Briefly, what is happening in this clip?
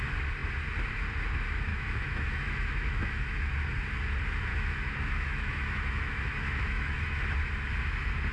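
Motorcycle cruising at a steady speed: constant wind buffeting on the microphone over engine and road noise, with no change in speed.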